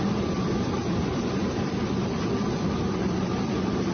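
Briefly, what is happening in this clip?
A 25D combined rice milling machine, driven by three-phase electric motors, running under load while milling rice: a loud, steady machine drone with a constant low hum that does not change.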